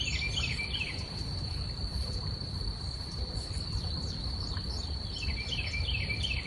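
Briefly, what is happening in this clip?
Outdoor riverside ambience.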